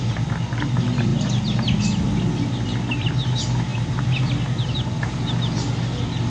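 Chicks peeping, many short high cheeps overlapping, over a steady low hum.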